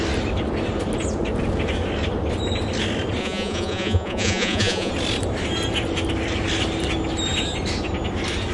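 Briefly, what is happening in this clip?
Small songbirds chirping over and over, many short high chirps overlapping, with scattered sharp clicks.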